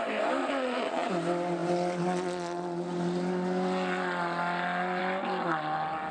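Race car engine running at high revs through a tight bend; the revs dip and pick back up about half a second in, then hold steady, and change again near the end.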